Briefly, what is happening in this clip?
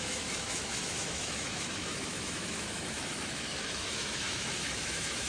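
Freight train cars (centerbeam lumber flatcars, a boxcar, a covered hopper) rolling past: a loud, steady rumble and rattle of steel wheels on the rails.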